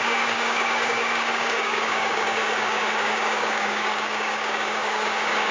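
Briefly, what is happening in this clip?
Electric countertop blender running, liquefying a burger, fries and milkshake.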